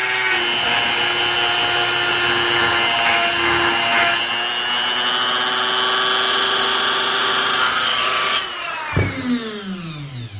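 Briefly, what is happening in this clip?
Handheld electric rotary tool switched on with a click, spinning up to a steady high whine as its small bit grinds the eye hole wider in a spoon-handle lure blank.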